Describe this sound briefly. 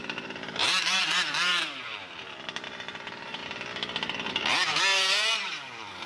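Losi 5T 1/5-scale RC truck's gasoline two-stroke engine being run hard, its pitch rising and falling in repeated throttle bursts with drops back toward idle between them.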